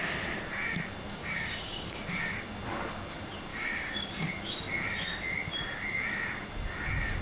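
Crows cawing faintly, a run of short caws about two a second that pauses and starts again, with a few brief higher bird chirps among them.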